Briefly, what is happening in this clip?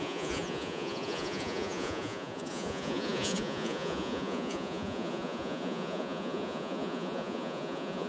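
Steady rushing of a Highland salmon river flowing over rocks, with a few faint ticks.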